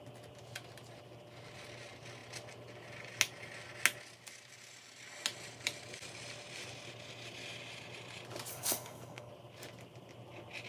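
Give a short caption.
Scissors gliding through a sheet of frosted vinyl window film: a faint, steady slicing hiss of the blades and rustling plastic, broken by a few sharp ticks.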